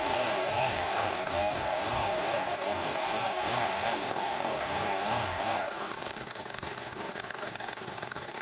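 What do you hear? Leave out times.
Chainsaw ripping lengthwise through a beam of ulin (Bornean ironwood), the engine held high under load with its pitch wavering as the chain bites.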